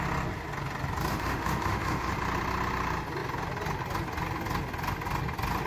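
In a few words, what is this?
backhoe loader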